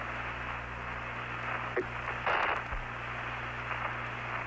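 Hiss and static of the Apollo 11 lunar module landing air-to-ground radio recording, with a low steady hum underneath. A sharp click comes about two seconds in, and a short burst of static follows about half a second later.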